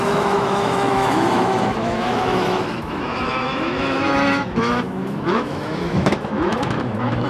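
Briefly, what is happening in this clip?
Competition drift cars running one after another at high revs, the engine note repeatedly climbing and dropping as the throttle is worked through the slide, over tyres screeching in smoke.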